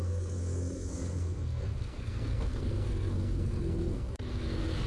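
Yamaha FX Cruiser HO WaveRunner's engine running steadily underway, a low drone mixed with water splashing at the hull and wind on the microphone, with a brief break about four seconds in.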